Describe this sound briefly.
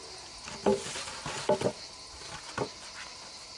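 Wood and stone being handled at a hut doorway: a string of irregular knocks, clunks and scrapes of planks and stones.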